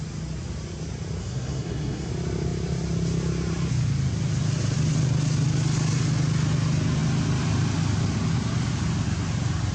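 A motor vehicle engine running with a steady low hum. It grows louder over the first few seconds, then eases slightly.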